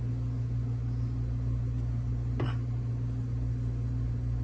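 Steady low electrical hum with no change in pitch, and one short tap about two and a half seconds in, as a spoon meets an aluminium idli plate while batter is poured.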